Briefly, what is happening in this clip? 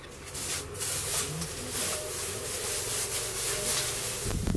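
Low knocks and handling noise as belongings are moved and stacked in a storage unit.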